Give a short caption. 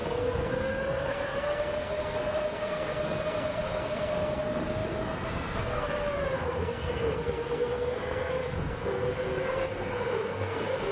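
Go-kart motor whining as the kart laps, the pitch rising and falling with speed through the corners and straights.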